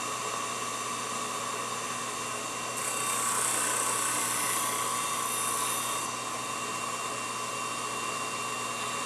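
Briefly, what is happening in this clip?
Small electric motor of a mini lathe running with a steady high-pitched whine.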